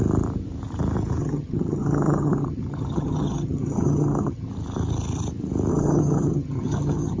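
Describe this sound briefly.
Grey long-haired domestic cat purring steadily and close.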